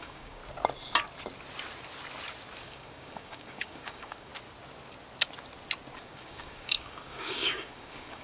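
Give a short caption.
Close-up eating sounds.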